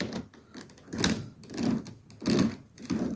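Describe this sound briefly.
Home-made cable-driven kayak steering being worked side to side by hand: the pulley on its roll-pinned bolt and the steering cables rattle and click in a run of short clattering bursts as they swing the trolling motor.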